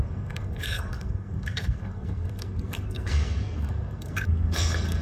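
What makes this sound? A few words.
food preparation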